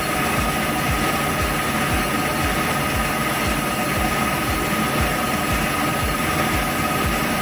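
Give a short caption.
Warco WM250V bench lathe running at 1200 RPM on power feed, its carbide-tipped tool taking a light 0.2 mm cut in bright mild steel. It makes a steady machine hum with a constant high whine over it.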